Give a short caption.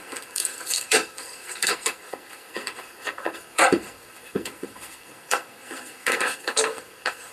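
Plastic dialysis tubing and its connectors clicking and knocking as they are handled and fitted into the patient line holder on a peritoneal dialysis cycler. Irregular light clicks and taps.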